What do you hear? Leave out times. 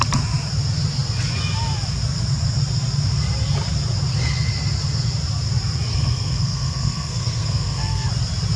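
Steady high-pitched insect drone over a low rumble.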